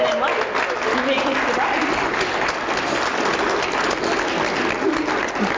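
Wedding guests applauding, many hands clapping at once, with voices calling out over the clapping.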